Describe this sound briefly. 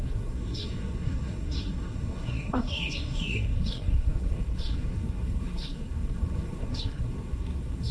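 Birds calling.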